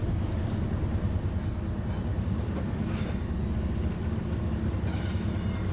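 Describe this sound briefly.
A train rolling past on the rails: wheels clicking over rail joints, with wheel squeal.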